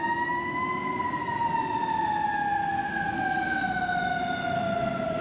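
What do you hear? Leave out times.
Siren of a 2018 E-One Typhoon fire engine responding to a call.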